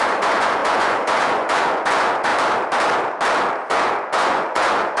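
A shot timer's start beep cuts off and rapid pistol fire follows, about four shots a second, very loud and echoing off the concrete of an indoor range.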